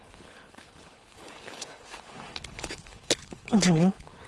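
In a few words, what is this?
fishing line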